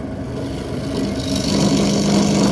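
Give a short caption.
Wood being worked on a turning lathe: a continuous rasping scrape of tool on wood over the machine's steady hum.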